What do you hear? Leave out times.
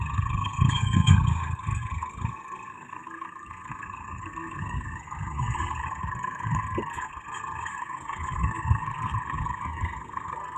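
Tractor engine running steadily while it powers the hydraulic crane boom holding the pole.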